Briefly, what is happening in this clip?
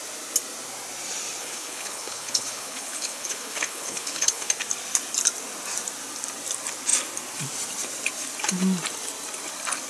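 Someone eating a meal: a scatter of small clicks and taps from tableware and chewing over a steady hiss.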